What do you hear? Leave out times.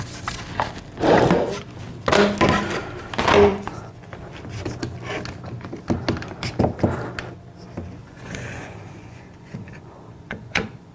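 Clear plastic tubes and ping pong balls being handled on a wooden workbench.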